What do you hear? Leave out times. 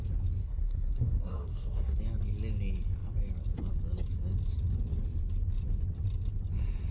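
Steady low rumble of a car driving along a rutted dirt track, heard from inside the cabin.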